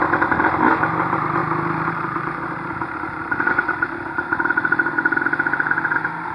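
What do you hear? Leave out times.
Honda CR250 two-stroke single-cylinder dirt bike engine running and revving as it rides around, growing louder and fainter with distance.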